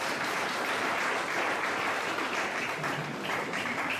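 A crowd applauding: dense clapping that thins into scattered separate claps near the end.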